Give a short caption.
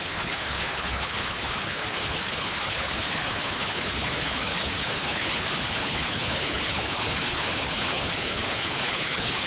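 River water running over rocks: a steady, unbroken rush with no pauses or changes.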